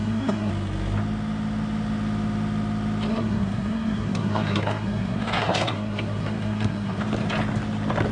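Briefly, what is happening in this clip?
Bobcat E32 mini excavator's diesel engine running steadily under hydraulic load, its note dipping briefly a couple of times as the arm works. Over it, scattered sharp knocks and clatter as the steel bucket pries stones out of a stone retaining wall and they fall.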